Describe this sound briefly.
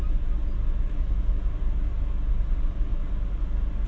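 Interior running sound of a JR Hokkaido 721 series electric multiple unit: a steady low rumble from the train.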